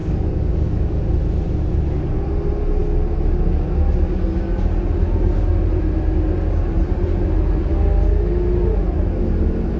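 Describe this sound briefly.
Scania K230UB city bus heard from inside the passenger cabin: its turbocharged Scania DC9 inline five-cylinder diesel and ZF Ecomat automatic gearbox under way, a deep rumble with a whine that rises in pitch as the bus gathers speed.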